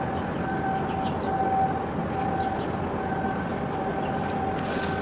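Steady mechanical drone with a constant high whine over a low rumble, and a brief hiss near the end.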